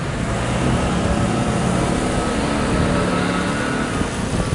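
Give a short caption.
Street traffic passing: scooters and cars driving by, their engines swelling and fading as each one passes.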